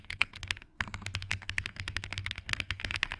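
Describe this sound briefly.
Fast, continuous typing on an AS65 prototype gasket-mount mechanical keyboard with an FR4 plate, lubed Aniya R2 switches and GMK Wasabi keycaps.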